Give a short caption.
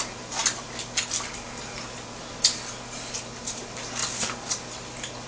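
Eating raw mullet sashimi with chopsticks over a steady low hum: scattered small clicks of chopsticks on plates and soft chewing sounds at irregular moments.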